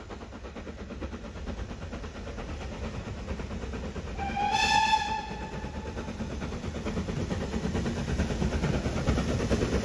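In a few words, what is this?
steam train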